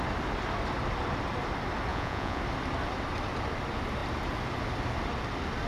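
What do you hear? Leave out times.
Road traffic noise with a steady low rumble.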